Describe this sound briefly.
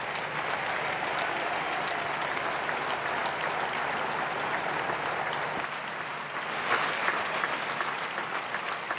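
Large crowd applauding.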